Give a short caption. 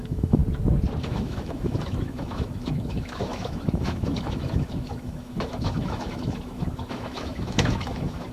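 Wind buffeting the microphone and water slapping against the hull of a small aluminium boat.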